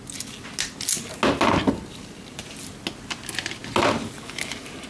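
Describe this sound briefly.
Hand-held wire stripper clicking and snapping as it grips a wire and pulls the insulation off.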